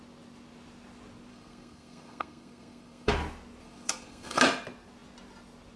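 Large aluminium pot being handled and set down: a light click, then a heavy thud about three seconds in, another click and a second, louder clatter about a second later. A low hum runs underneath.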